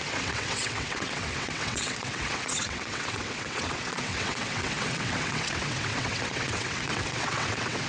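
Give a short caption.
Steady rain falling on the surrounding leaves and wet ground, with many close drops tapping individually.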